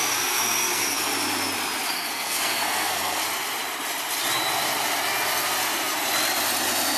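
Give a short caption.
Tatra 815 6x6 trial truck's diesel engine working hard under load as it drives up through deep mud.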